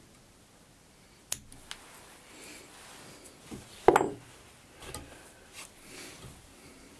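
Fly-tying tools being handled at the bench: two small sharp clicks, then a louder knock with a brief ring about three and a half seconds in as a tool is set down, followed by a few softer knocks.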